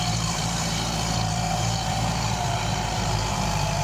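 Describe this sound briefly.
Farm tractor's diesel engine running steadily under load as it pulls a disc harrow through turned soil.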